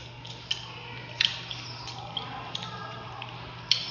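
Short wet clicks and smacks of a baby sucking and chewing on a stick of dried sweet potato, the loudest about a second in, over a steady low hum.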